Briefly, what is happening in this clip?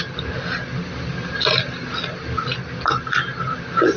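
Close-miked eating sounds: irregular wet clicks and smacks of chewing and lips as someone eats dry-fried pork with cucumber and chilli, with a faint low hum underneath.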